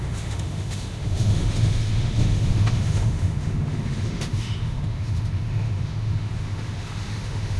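Low, steady rumble of a car's engine and tyres heard from inside the moving car's cabin.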